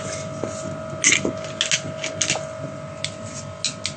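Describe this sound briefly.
Light clicks and taps of small plastic toy doctor-kit pieces being picked up and handled by gloved hands.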